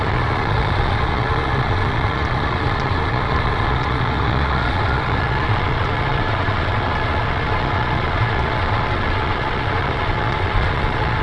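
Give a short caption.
A vehicle engine running steadily.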